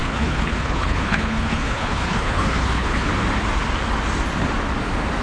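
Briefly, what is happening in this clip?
Road traffic.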